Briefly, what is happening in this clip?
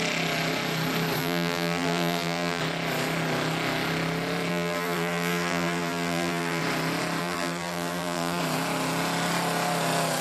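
Turbocharged diesel pickup truck pulling a weight sled at full throttle, engine running hard under load with a high turbo whistle over it. Late in the pull the engine note sags lower as the sled slows it.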